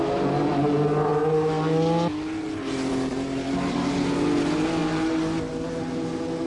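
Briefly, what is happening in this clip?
Racing car engines at high speed, several cars passing one after another with their engine notes rising and falling in pitch as each goes by.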